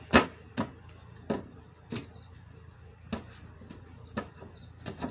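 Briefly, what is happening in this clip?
Feet in sandals knocking on a wooden tabletop as a man climbs onto a collapsible wooden table and stamps on it to test its strength.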